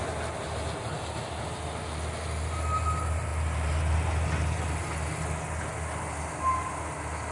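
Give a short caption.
Diesel engine of a Hitachi crawler excavator running steadily under load as it digs and loads earth, with a dump truck alongside.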